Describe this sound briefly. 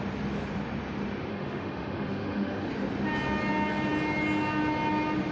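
Passenger coaches of an Indian Railways express rolling past as the train picks up speed, a steady rumble of wheels on rail.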